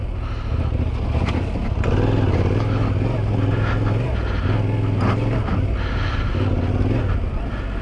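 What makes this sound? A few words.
motorcycle engine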